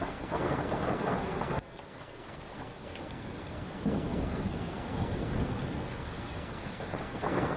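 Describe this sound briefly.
Steady rain with rolls of thunder.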